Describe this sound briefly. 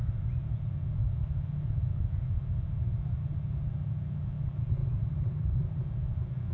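Steady low outdoor rumble on the nest-camera microphone.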